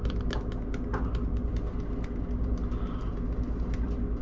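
Irregular light clicks and taps, several a second, from a small glass spice jar being shaken and knocked against a plastic measuring spoon to tip out chili powder, over a steady low hum.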